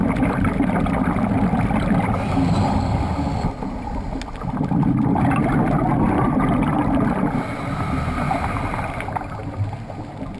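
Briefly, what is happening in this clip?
Scuba diver's own regulator breathing heard underwater through the camera housing.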